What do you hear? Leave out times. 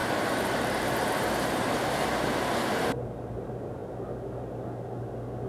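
Corn kernels sizzling in a hot frying pan as they are stirred.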